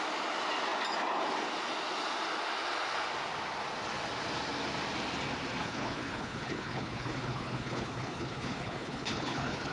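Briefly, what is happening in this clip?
Engines of a cargo crane and heavy machinery running steadily during cargo loading.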